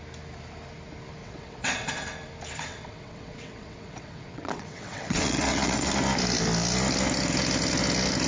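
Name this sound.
brush cutter engine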